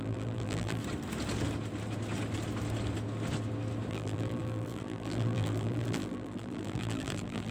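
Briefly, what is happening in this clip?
Hino FM 260 JD dump truck's diesel engine running under way, heard from inside the cab, with constant rattling and knocking of the cab over the rough dirt haul road. The low engine drone breaks off briefly a few times.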